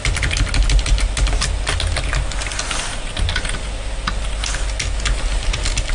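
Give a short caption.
Typing on a computer keyboard.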